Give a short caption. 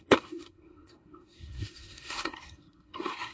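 Woven plastic feed sack rustling and crinkling as it is pulled back off a wire-mesh trap cage, in short patches.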